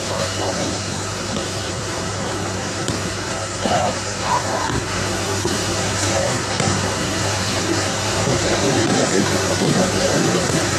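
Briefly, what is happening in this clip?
Volleyball rally.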